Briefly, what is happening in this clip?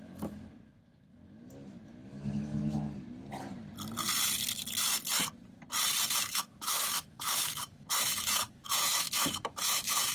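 Scrubbing strokes across the dirty fins of a window air conditioner's evaporator coil: a series of rough scrapes.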